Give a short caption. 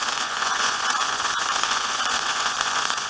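Gas-shielded MIG welding arc from a Chicago Electric MIG 170 with an HTP torch, running a bead on 3/16-inch steel plate.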